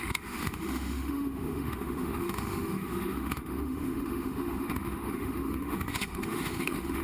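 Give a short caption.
Jet boat running hard through river rapids: a steady rush of engine and churning water.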